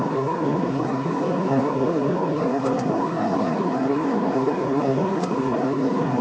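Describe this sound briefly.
Cockpit noise of a Beechcraft King Air B200's twin Pratt & Whitney PT6A turboprops in flight: a loud, steady propeller drone with a fast throb in the low hum and several steady higher tones above it.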